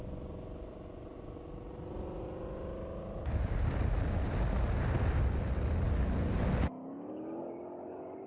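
2020 Ford Mustang Shelby GT500's supercharged 5.2-litre V8 running on track, its exhaust note rising slowly in pitch. About three seconds in, the sound jumps to a louder, noisier stretch. It drops back abruptly about six and a half seconds in, to the engine note climbing in pitch again as the car accelerates.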